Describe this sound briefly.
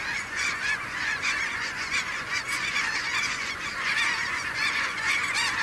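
A large flock of snow geese calling overhead.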